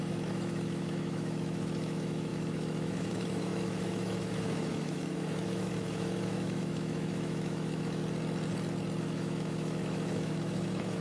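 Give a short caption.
Small propeller aircraft's piston engine being started: a brief crank.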